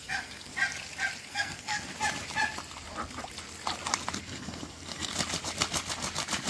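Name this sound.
goose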